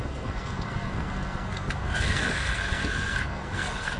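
Boat engine running with a steady low hum. From about two seconds in, a higher whirring comes and goes in spurts: a spinning reel being cranked to retrieve the line.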